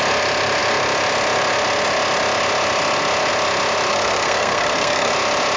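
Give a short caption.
A power tool running steadily against the seized rusty suspension hardware.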